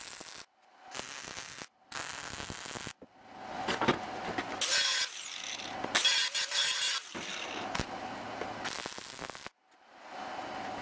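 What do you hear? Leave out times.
Angle grinder grinding along the joints of a steel box, with a high whine over a rough grinding noise. It comes in several stretches that cut off suddenly and start again.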